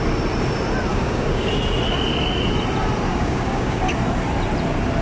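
Steady hum of idling and passing road vehicles at a bus bay, with a brief high-pitched whine about one and a half seconds in.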